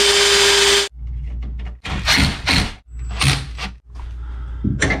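Cordless drill running at speed for about a second, drilling a new mounting hole, then stopping abruptly. This is followed by a few sharp knocks and clatter from handling the drill and parts.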